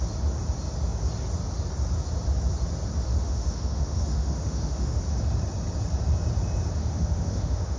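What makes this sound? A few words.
diesel locomotive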